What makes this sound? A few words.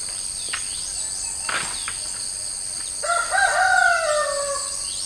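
rooster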